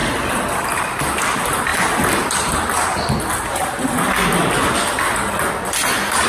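Table tennis ball in play: sharp clicks of the celluloid/plastic ball striking paddles and the table, coming irregularly about every half second, with a faint murmur of voices behind.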